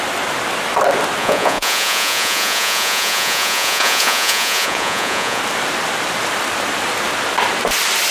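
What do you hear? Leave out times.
Steady rush of a mountain stream running over rocks.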